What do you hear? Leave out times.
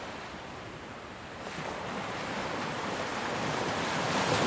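Choppy sea surf washing and splashing against rocks, with some wind.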